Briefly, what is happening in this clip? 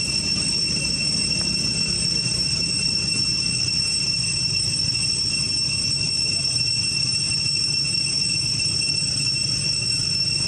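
Steady, unbroken high-pitched drone of cicadas, with a low steady rumble underneath.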